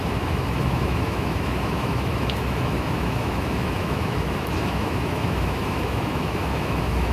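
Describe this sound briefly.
Steady rain falling, an even hiss with scattered sharper ticks of single drops.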